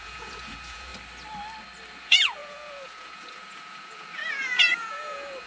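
Street cat meowing twice: a short, sharp call about two seconds in, then a longer, drawn-out meow about two seconds later.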